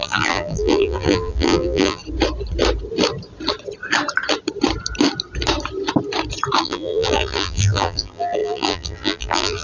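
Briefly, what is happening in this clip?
Close-miked mouth sounds of someone chewing a spoonful of thick brown paste with lips closed.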